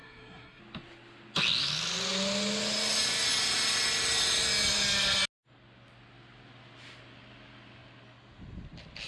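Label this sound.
circular saw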